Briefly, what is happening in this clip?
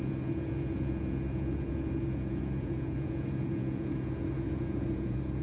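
Boeing 757-200 cabin noise during climb-out: the engines and rushing air make a steady low rumble with an even hum over it, heard from a window seat beside the wing and engine.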